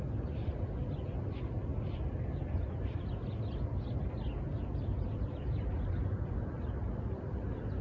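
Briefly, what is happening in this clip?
Outdoor ambience: a steady low rumble with faint, short high chirps scattered through it.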